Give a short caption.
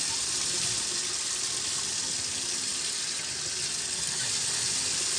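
Kitchen faucet running, a steady stream of water splashing into a stainless steel sink.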